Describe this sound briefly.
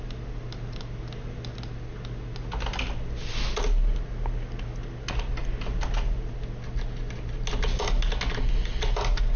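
Typing on a computer keyboard: keystrokes in short bursts with pauses between them, over a steady low hum.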